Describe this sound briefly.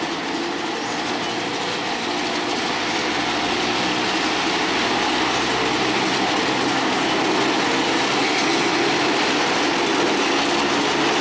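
Bangladesh Railway broad-gauge diesel locomotive hauling passenger coaches slowly into the station, its engine and wheels on the rails growing steadily louder as it comes up alongside.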